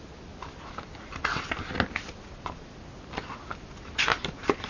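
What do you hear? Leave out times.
Pages of a K-pop album photobook being turned by hand: faint, scattered paper rustles and flicks, about half a dozen over the stretch, some with a soft tap.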